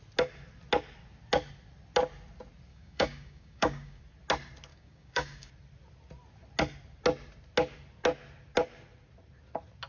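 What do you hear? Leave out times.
Machete blade chopping into a green bamboo pole.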